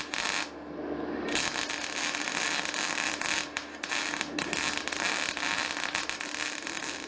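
Wire-feed MIG welder arc crackling and sizzling as it welds thin sheet steel: a few short blips near the start, then one continuous run of about six seconds.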